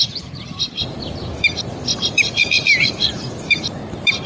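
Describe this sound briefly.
Red-vented bulbuls calling.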